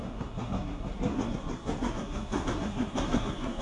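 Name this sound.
steam train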